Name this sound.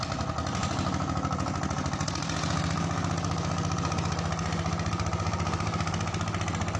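boat engine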